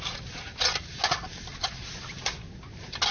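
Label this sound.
camp stove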